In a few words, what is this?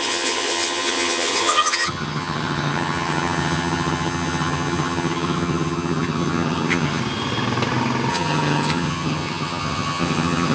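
motorcycle engine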